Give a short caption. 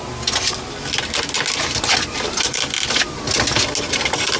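Irregular plastic clicks and scrapes as a white plastic inline duct fan is handled and pushed into a round opening in the side of a wooden box.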